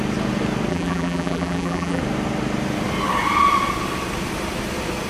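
Heavy machinery engine running with a steady drone, and a brief high squeal about three and a half seconds in.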